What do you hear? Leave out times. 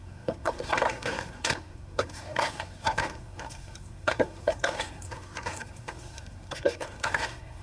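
Wooden beehive frames being set one by one into a wooden hive box: irregular wooden clicks and knocks as the frames go in and bump against each other and the box.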